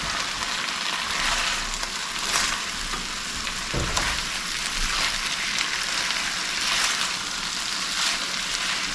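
Okra and saltfish sizzling steadily in an enamelled pan and being stirred with a silicone spatula. The sizzle swells each time the food is turned.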